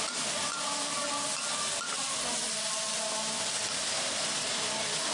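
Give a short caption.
Luhao (Selenga wormwood) stems and shredded pork sizzling steadily as they are stir-fried in a stainless steel wok over a gas flame. The metal spatula scrapes and clicks against the pan now and then.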